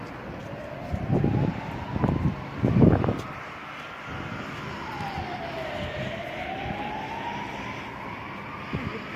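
Emergency vehicle siren wailing, its pitch rising and falling slowly over several seconds. A few loud low bursts of wind buffeting the microphone come between about one and three and a half seconds in.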